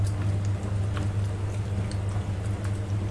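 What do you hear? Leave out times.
Wet squelching and dripping as a gloved hand squeezes and mixes raw chicken pieces in an egg-and-soy-sauce marinade in a stainless steel bowl, heard as scattered short squishes.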